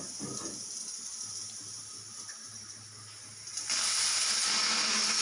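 Pressure cooker hissing faintly, then about three and a half seconds in its weight valve lifts and a loud, steady hiss of steam bursts out, spitting frothy liquid from the food inside past the valve.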